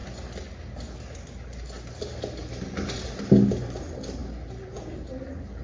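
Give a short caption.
A flock of feral pigeons crowded together, pecking, scuffling and flapping, with cooing.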